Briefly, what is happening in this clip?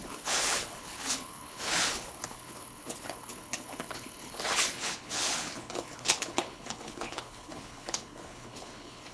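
Newborn puppies suckling and shuffling against their nursing mother: scattered soft clicks and rustles, with a few louder rustles.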